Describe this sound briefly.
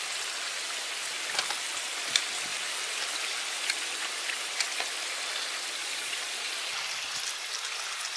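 Beef ribs and vegetables sizzling in a wok as the braising sauce reduces to a glaze: a steady hiss with scattered sharp clicks and pops.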